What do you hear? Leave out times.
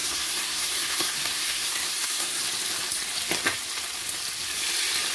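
Chicken pieces frying in hot oil in a non-stick frying pan.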